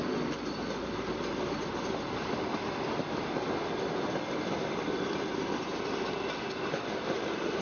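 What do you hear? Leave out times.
Passenger coaches rolling past at close range, a steady rumble of wheels on the rails.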